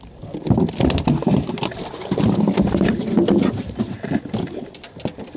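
A rapid, irregular run of knocks and thuds: freshly landed fish flapping on the fibreglass boat deck, with a brief muffled vocal sound about halfway.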